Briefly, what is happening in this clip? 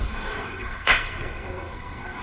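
A man makes one short vocal sound with his mouth closed.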